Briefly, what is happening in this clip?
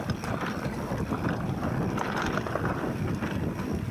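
Wind rushing over the microphone and the rumble and rattle of a mountain bike riding fast down a rough dirt trail.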